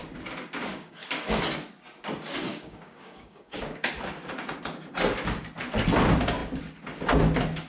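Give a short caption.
Wooden panels and lumber supports of a plywood fold-out rooftop camper being unfolded by hand. There is a series of irregular wooden knocks and thunks.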